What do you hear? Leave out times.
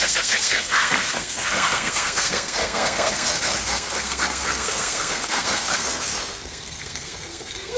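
A garden hose spray gun hissing as it jets water over an inflatable hot tub lid.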